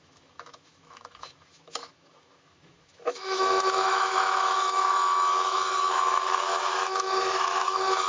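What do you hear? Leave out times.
Clicks and knocks of a chuck key and hands tightening a wooden blank into a metal lathe chuck.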